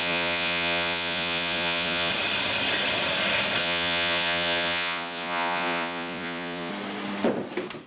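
MIG welding on car body steel: the arc gives a loud, steady crackling hiss for about five seconds, then stops. A steady low hum follows, and near the end comes a sharp click and a few knocks.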